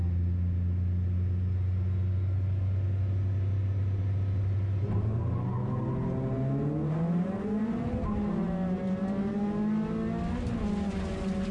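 In-car sound of a jokkis race car's engine held at steady revs on the start line, then launching about five seconds in: the note climbs quickly, dips at a gear change and carries on at high revs. Near the end, dirt and gravel spray and rattle under the car.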